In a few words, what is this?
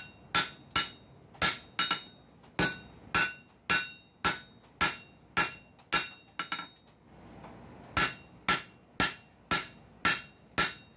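hammer on anvil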